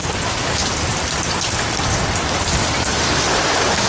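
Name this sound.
rain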